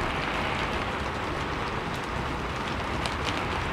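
Steady rainfall, a soft even hiss of many drops, with a few closer, sharper drips a little past three seconds in.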